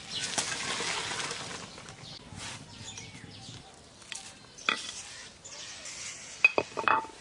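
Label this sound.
grinding stone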